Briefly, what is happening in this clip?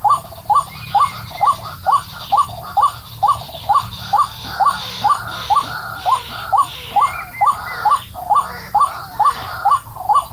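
White-breasted waterhen (ruak-ruak) call.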